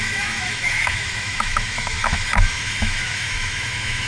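A steady low engine rumble with scattered knocks and clatter, several close together, the loudest about two and a half seconds in.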